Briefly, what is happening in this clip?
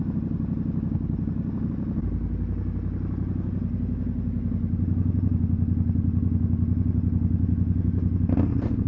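Triumph Scrambler 1200 XC's 1200 cc parallel-twin engine idling steadily just after a start.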